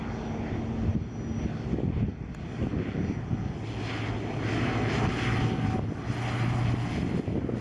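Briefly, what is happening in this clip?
Pilatus PC-12 single-engine turboprop on its takeoff run, lifting off and climbing away.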